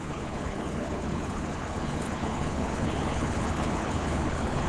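Steady background rumble and hiss, even throughout, with no distinct knocks or clicks standing out.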